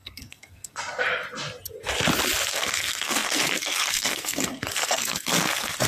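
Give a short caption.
Plastic bubble mailer being torn open by hand and its bubble-wrap lining crinkled as foil card packs are pulled out.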